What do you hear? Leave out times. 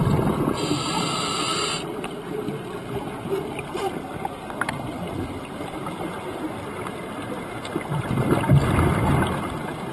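Scuba regulator breathing heard underwater through a camera's waterproof housing.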